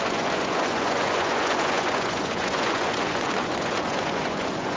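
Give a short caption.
Yamaha R1 inline-four motorcycle engine in a Locost race car running hard at racing speed, mixed with a heavy rush of wind on the microphone.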